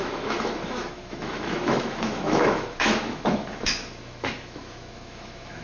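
Irregular knocks and bumps with some rustling, loudest around the middle, with one sharp click just after.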